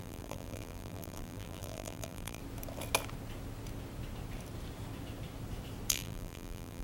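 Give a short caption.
Irregular sharp clicks and taps, about a dozen, from a corded computer mouse being handled and moved on a tile floor.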